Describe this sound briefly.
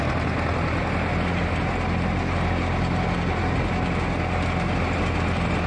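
Ford tractor with a Select-O-Speed transmission, its engine running steadily at road speed, heard from the driver's seat.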